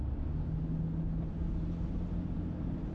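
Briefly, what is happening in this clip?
Car driving.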